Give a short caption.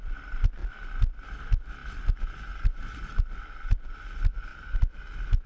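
Strong wind buffeting the microphone.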